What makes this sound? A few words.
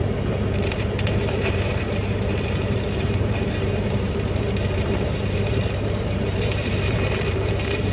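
arc welding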